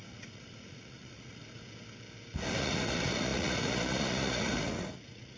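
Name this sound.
balloon burner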